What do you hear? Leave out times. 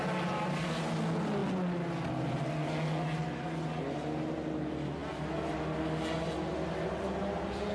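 Four-cylinder front-wheel-drive dirt-track race cars racing past, their engines rising and falling in pitch.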